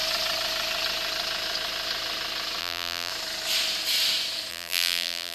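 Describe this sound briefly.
Hyundai iLoad's 2.5-litre four-cylinder turbodiesel idling steadily.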